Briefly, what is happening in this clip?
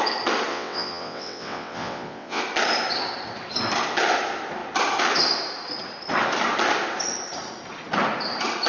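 Squash rally.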